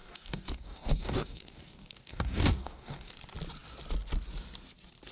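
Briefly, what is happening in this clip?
Plastic packaging crinkling and cardboard rustling as the packing in a shipping box is handled, with irregular crackles and small knocks throughout.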